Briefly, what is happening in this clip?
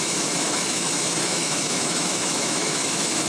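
Heidelberg GTO 52 five-colour sheetfed offset press running steadily.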